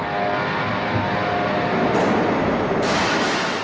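Glass grinding and polishing machinery running: a steady industrial noise with faint hum tones. About three seconds in, a brighter hissing noise joins it.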